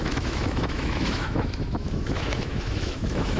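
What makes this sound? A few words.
wind noise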